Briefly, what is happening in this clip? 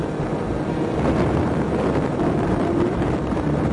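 Electric motor and pusher propeller of a HobbyKing Bix3 foam RC plane running steadily in flight, heard from an onboard camera right behind the prop.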